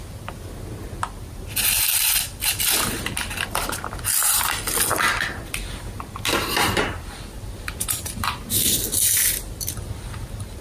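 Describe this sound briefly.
Small plastic toy cases and a small container handled by hand: irregular clicks, taps and short rattles, with a few brief rustling bursts.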